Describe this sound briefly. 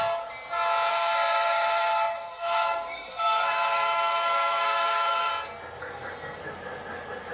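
Sound-equipped model diesel locomotive.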